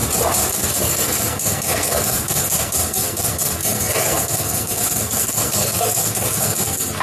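Wire whisk beating a cake mixture in a bowl, a quick, steady rhythm of scraping strokes against the bowl's sides.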